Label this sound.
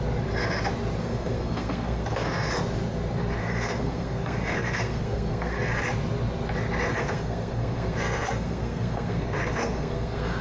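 hand file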